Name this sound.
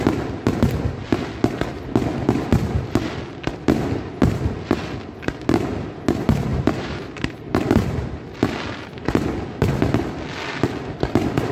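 fireworks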